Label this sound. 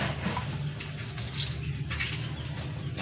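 bubble wrap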